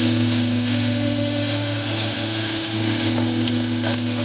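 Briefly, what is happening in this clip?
Diced bacon sizzling as it fries in a stainless steel pot, with a spatula stirring and scraping the pieces across the pot's bottom.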